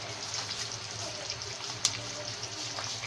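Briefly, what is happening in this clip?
Kofta curry gravy simmering in a pan, a steady bubbling hiss, with a low steady hum under it and three short sharp clicks spread through.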